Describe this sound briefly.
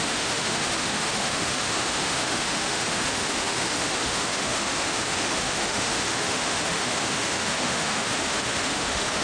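Amicalola Falls' water rushing close by: a loud, steady, hissing rush that holds unchanged throughout.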